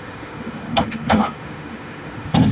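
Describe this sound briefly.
Ceramic bowls and a glass dish knocking and clinking against each other and the fridge's glass shelves as they are handled, a series of short sharp knocks, some with a brief ring.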